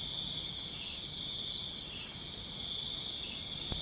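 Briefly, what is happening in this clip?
Night-time forest chorus of insects and frogs.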